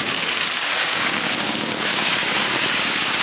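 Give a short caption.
A 208-shot fireworks cake firing.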